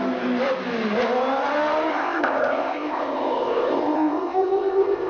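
Racing motorcycle engine at high revs, its pitch dipping about half a second in and then climbing steadily as it accelerates.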